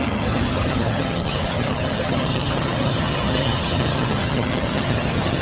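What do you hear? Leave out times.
Self-propelled forage harvester running steadily under load as it chops a tall standing crop and blows it into a truck alongside. The sound is a constant machine drone under a dense rushing noise, with no breaks.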